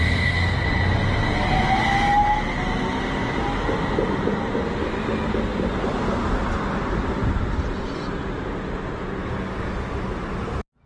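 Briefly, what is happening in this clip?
Utsunomiya Light Line tram pulling away from the platform, its electric drive giving a rising whine in several tones that levels off, over loud running noise.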